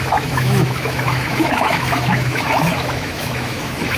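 Water gently moving and trickling in an animal enclosure's pool, with a faint steady low hum underneath and a few faint short sounds.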